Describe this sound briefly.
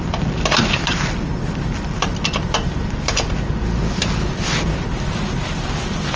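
Light metallic clicks and rubbing as a thin stainless Holeshot heat shield is worked into place on a motorcycle slip-on muffler.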